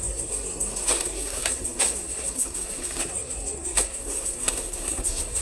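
Baby Asian water monitors feeding on a mouse: a handful of short, sharp clicks and scratches scattered through, over a steady low hum and a faint high whine.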